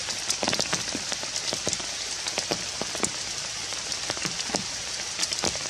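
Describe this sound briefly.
Steady rain falling on forest foliage, with a dense scatter of individual drop hits.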